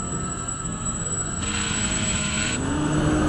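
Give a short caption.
RC Glasair Sportsman model plane's motor and propeller running in flight, heard from a camera strapped under the fuselage, over a rush of wind.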